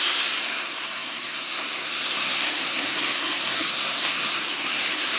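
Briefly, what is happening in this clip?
Shielded metal arc (stick) welding arc crackling and hissing steadily as the electrode burns.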